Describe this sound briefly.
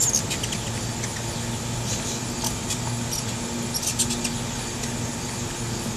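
Hummingbirds chittering: quick runs of high, dry chip notes in several short bursts.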